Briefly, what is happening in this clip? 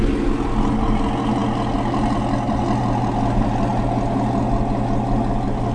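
Chevrolet Camaro SS's 6.2-litre V8 making a wide-open-throttle pull on a chassis dyno.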